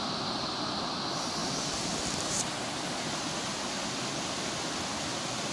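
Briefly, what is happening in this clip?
Mountain river rushing over rocks.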